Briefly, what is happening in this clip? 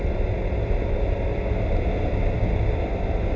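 Spec Miata race car's four-cylinder engine heard from inside the cockpit, pulling hard with its pitch climbing slowly through a long run.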